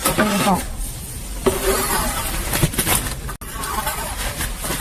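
A few sharp clicks and knocks over a low steady background, with a short bit of voice just after the start and faint voices later.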